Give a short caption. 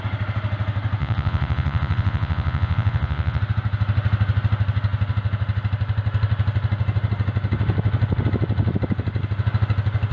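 2019 Yamaha Sniper 150's single-cylinder four-stroke engine idling steadily through its stock exhaust while warming up. A single sharp click comes late on.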